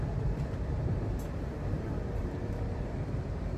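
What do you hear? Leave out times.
Steady rumble of a moving Metrovalencia Line 1 train heard from inside the carriage.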